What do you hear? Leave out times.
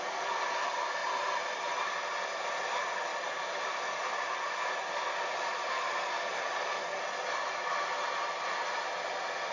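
Hand-held propane torch burning with a steady hiss, its flame heating a flux-coated copper tube joint for soldering.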